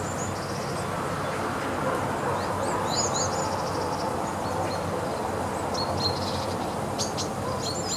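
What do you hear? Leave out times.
Small songbirds giving short, high chirps and calls, scattered irregularly throughout, over a steady background noise.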